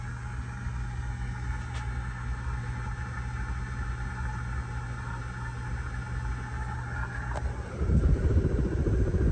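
Hunter low-profile ceiling fan running with a steady motor hum. About seven and a half seconds in, a louder low rumble rises over the hum for about four seconds.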